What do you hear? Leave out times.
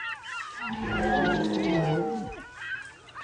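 A flock of birds calling over and over in short honking calls.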